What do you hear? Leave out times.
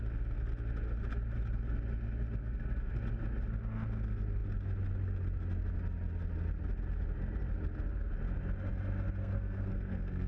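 Caterham Roadsport race car's Ford Sigma four-cylinder engine at racing revs, heard from the open cockpit.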